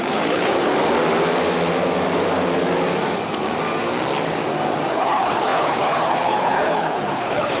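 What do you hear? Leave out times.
Speedway motorcycles racing: several 500cc single-cylinder methanol engines run hard together, their pitch rising and falling as the bikes come round and pass.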